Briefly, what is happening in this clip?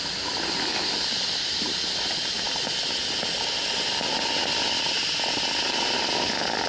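A black nylon food bag rustling in bursts as hands press the air out of it and fold it shut to make it airtight.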